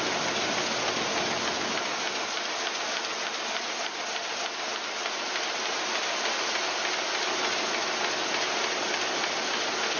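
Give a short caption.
RYOBI 758P eight-colour sheetfed offset press running: a loud, steady mechanical noise with a faint steady hum.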